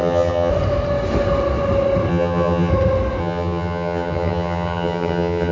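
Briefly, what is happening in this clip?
Electric commuter train heard from inside the carriage: the traction motor whine falls slowly and steadily in pitch as the train slows, over the rumble of wheels on rail.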